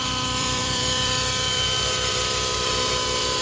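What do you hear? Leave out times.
Align T-Rex 700 radio-control helicopter climbing while towing a model jet glider, its rotor and drivetrain giving a steady high whine.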